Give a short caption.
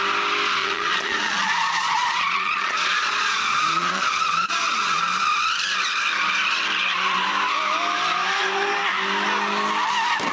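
Cars doing donuts: tyres squealing without a break while the engines rev, their pitch rising and falling over and over.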